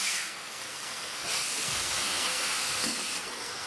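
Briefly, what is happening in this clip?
Multi-station automatic tapping machine running through its cycle.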